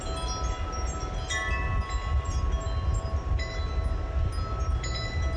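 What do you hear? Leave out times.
Wind chimes ringing, several notes struck at irregular moments and ringing on over one another, above a low rumble that swells and eases.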